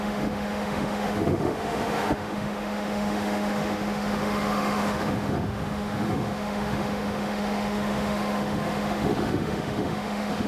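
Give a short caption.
Car driving slowly through town streets: steady road and engine noise with a constant low hum.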